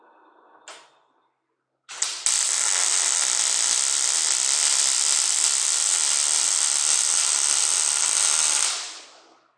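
MIG welding arc crackling steadily for about seven seconds, starting with a couple of short strikes and fading out near the end. Before it, a milling machine runs faintly with its drill, ending in a click.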